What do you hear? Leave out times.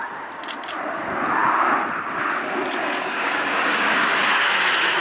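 A formation of nine Red Arrows BAE Hawk T1 jets flying over, their Adour turbofans making a loud, rushing jet noise.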